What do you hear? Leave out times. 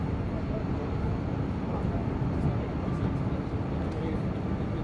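Busy city street ambience: a steady rumble of road traffic with the voices of passers-by mixed in.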